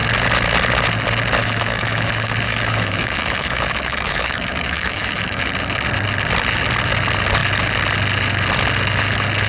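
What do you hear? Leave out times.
Vehicle engine running while driving.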